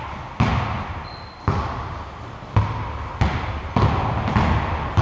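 A basketball being dribbled on a gym floor: about nine bounces, coming quicker in the second half, each one echoing in the hall.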